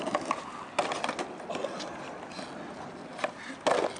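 Skateboard wheels rolling over smooth concrete, with scattered clicks and knocks from the board and a louder clack near the end.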